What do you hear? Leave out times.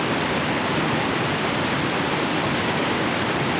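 Rushing river water, a steady even hiss.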